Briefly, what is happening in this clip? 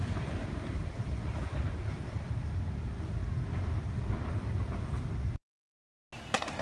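Steady, dense low rumble of outdoor street noise. It cuts off suddenly to a moment of silence.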